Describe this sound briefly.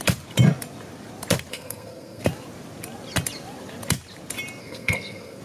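A broad-bladed knife chopping through raw lamb ribs into a wooden log block.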